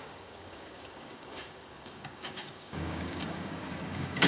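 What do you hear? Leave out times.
Scattered light clicks and rubbing from plastic clips and hose fittings on a car's air cleaner box and intake hose being popped loose by hand.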